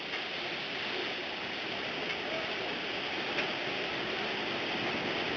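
Rough sea breaking and surging in heavy surf around a ship's hull: a steady rush of waves that grows slightly louder.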